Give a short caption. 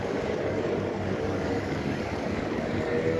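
Riding a motorcycle: wind rushing over the microphone with the engine running.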